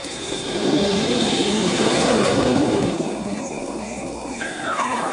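A rushing noise that swells and fades, then an animal's long wavering cry that slides up and down in pitch, starting about four and a half seconds in.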